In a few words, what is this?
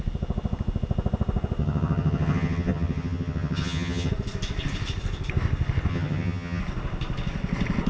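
engine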